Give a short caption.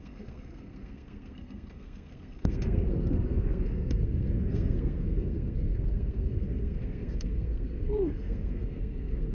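Steady low rumble of wind buffeting an action-camera microphone on an open boat.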